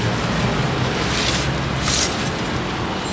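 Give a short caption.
Street traffic.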